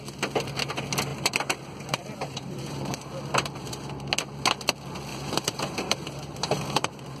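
Heavy rain pelting a moving car's windshield and roof, heard from inside the cabin, with many irregular sharp taps of hard drops over a steady low hum of engine and road.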